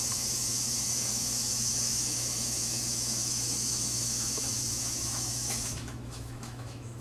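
A steady high hiss over a low hum; the hiss cuts off suddenly about five and a half seconds in, leaving the hum and a few faint clicks.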